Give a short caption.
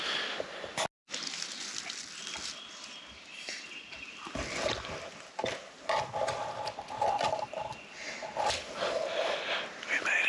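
Hushed, whispered voices in short, broken phrases.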